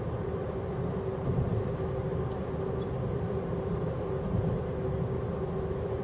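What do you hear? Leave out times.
Car driving at a steady speed, heard from inside: a steady road and tyre rumble with an even drone, and a few light knocks from bumps in the road.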